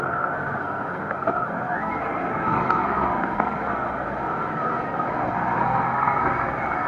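Harley-Davidson Sportster's V-twin engine running as the motorcycle is ridden at low speed, easing off and then accelerating again near the end with its pitch rising, heard along with wind noise from riding.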